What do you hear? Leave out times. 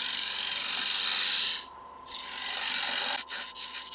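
A gouge cutting into a spinning sycamore bowl blank on a wood lathe, hollowing a recess in its face.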